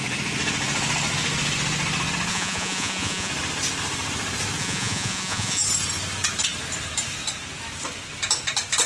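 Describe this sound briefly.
Metallic clicking and clinking of hand tools on a motorcycle's rear wheel as the axle is worked loose and the wheel removed.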